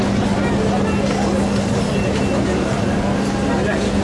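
Busy pedestrian street ambience: indistinct chatter of passers-by over a steady low hum.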